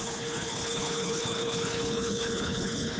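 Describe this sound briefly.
Chengdu J-20 fighter's jet engines running at low power as it taxis.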